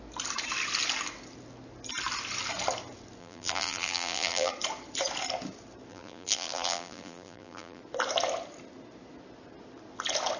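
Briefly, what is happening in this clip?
Filtered water poured into a glass mixing bowl in about eight separate splashing pours, the later ones briefer as the weight nears the 400-gram target.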